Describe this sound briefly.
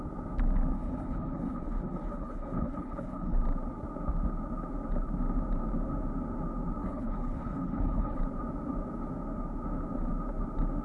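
Ride noise of a bicycle picked up by an SJ4000 action camera mounted on the bike: a steady, muffled rumble and hum, broken by a few short knocks from bumps.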